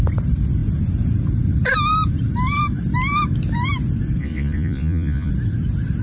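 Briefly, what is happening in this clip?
Wild animal calls from wet undergrowth.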